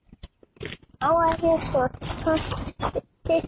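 Short, indistinct voice sounds after about a second of near silence: a person talking or babbling in brief bits.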